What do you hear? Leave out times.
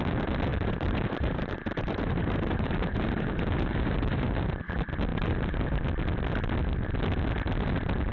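Motorcycle engine idling at a standstill, a steady low hum.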